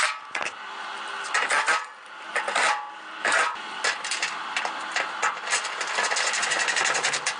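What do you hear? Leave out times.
York condenser fan motor running with a steady hum and irregular knocks and rattles, its mounting bolts loose.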